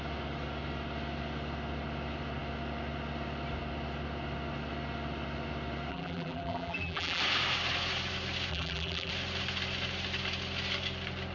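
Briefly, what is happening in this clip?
A diesel engine idling steadily.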